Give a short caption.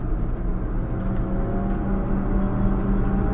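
JCB Fastrac 4220 tractor's engine running steadily while it pushes a snow plough, heard from inside the cab. Its pitch rises a couple of times and briefly sags as engine speed changes.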